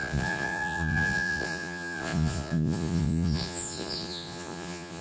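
A rooster crows once: one long held note that drops in pitch at the end. Footsteps thud on the lane underneath it, and a small bird chirps briefly around the middle.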